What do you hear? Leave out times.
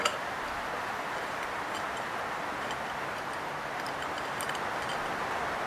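Steady hiss of rain, strong enough to disturb the recording.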